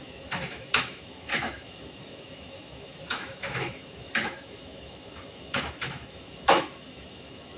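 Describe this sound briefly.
Computer keyboard keys pressed one at a time: about a dozen faint, separate clicks at uneven spacing with pauses between.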